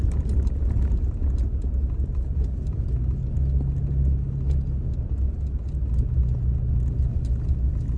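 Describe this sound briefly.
Vehicle engine and tyres on a dirt trail, heard from inside the cab: a steady low engine hum with a strong rumble, its pitch dropping and picking back up a few times as the throttle changes.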